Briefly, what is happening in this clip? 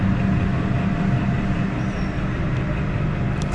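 A steady, loud low rumble with a faint steady hum above it, from a running motor or machinery.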